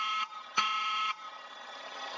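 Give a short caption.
Notifier 34-24 mechanical fire alarm horn sounding an irregular, jumbled pattern of short and longer blasts, broken by stretches of rougher unpitched buzzing. It is being pulsed by three coded pull stations at once, so their codes overlap and no single code can be read, sounding totally random.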